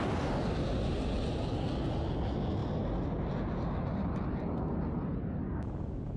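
Sea Viper missile launching from a Type 45 destroyer's vertical launch silo: a sudden blast, then the loud rushing noise of the rocket motor trailing off slowly as the missile climbs away. About six seconds in the sound cuts abruptly to a steadier rumble with wind on the microphone.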